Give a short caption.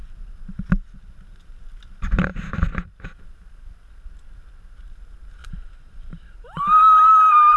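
Footsteps running through dry leaves and twigs on a forest floor, in short bursts.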